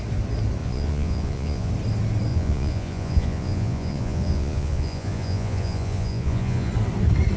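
Outdoor city street ambience: a steady low rumble like distant traffic, with a faint high chirp repeating a few times a second.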